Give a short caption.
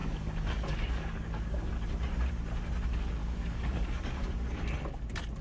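Vehicle driving slowly on a gravel forest track, heard from inside the cab: a steady low rumble of tyres and engine.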